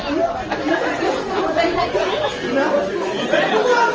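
Several people talking at once in overlapping chatter, with no one voice standing out.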